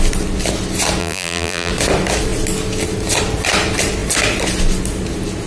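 A tarot deck being shuffled by hand: a run of irregular quick card riffles and slaps that dies away about four and a half seconds in.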